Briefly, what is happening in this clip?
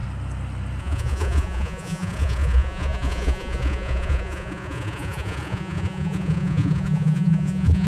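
A motor engine running steadily.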